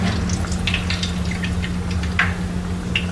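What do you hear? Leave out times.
Hot cooking oil sizzling and crackling in a frying pan, over a steady low hum.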